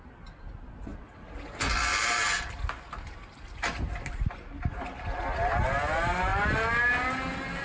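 Electric-converted Suzuki Jimny: a harsh gearbox grind about one and a half seconds in as a gear is forced home, a couple of clunks, then the electric drive motor's whine rising in pitch as the vehicle pulls away and levelling off near the end.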